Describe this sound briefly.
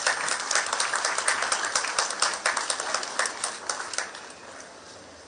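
Audience applauding.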